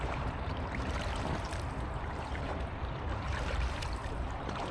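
Kayak paddle strokes in calm canal water, with water trickling and splashing off the blades and along an inflatable kayak's hull, over a low rumble.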